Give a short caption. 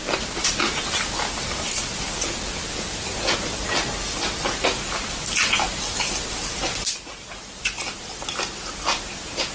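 Close-up eating sounds: a person biting and chewing crunchy raw vegetables with minced buffalo larb.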